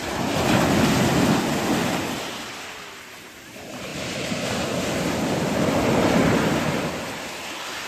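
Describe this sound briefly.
A vehicle engine runs steadily at low pitch under distant surf.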